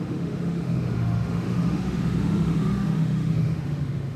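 Domestic cat purring loudly and steadily while being stroked: a deep, rapidly pulsing rumble.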